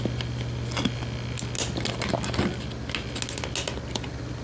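Hard plastic pieces of a glow-in-the-dark dinosaur skeleton model clicking and tapping as they are handled and pressed together: scattered sharp clicks, the loudest a little under two seconds in, and a quick run of clicks about three and a half seconds in.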